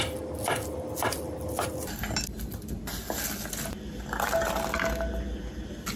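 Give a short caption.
Knife chopping through imitation crab sticks onto a wooden cutting board.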